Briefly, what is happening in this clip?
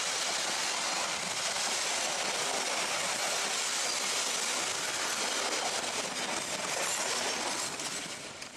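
Passenger train coaches rushing past at close range, steel wheels rumbling and clattering on the rails. The noise holds steady and loud.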